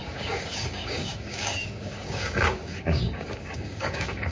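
Short sounds from a dog at play, the two loudest about two and a half and three seconds in.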